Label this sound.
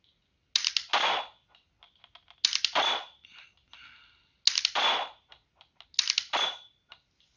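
rifle trigger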